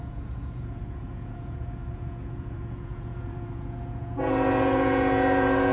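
Nathan Airchime K5HL five-chime horn on a CN GE Evolution-series locomotive sounding one long blast of about two and a half seconds, starting abruptly near four and a half seconds in. Under it are a steady low rumble and crickets chirping.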